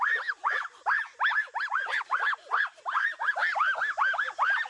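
An animal calling over and over: short high calls that each rise and fall in pitch, about three or four a second, without a break.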